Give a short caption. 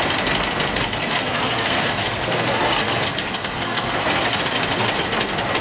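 San Francisco cable car on the Powell–Hyde line, rumbling and clattering along its track.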